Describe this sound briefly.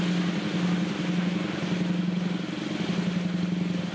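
Tour boat's engine running steadily under way on the fjord.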